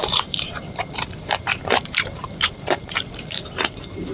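Close-miked chewing and lip smacking while eating curry chicken: an irregular run of short, wet clicks and smacks.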